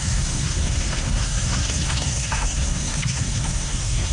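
Ethylene glycol–water solution draining from the gauge's drain valve into a bucket, with scattered small drips and splashes. A steady low machinery hum runs underneath.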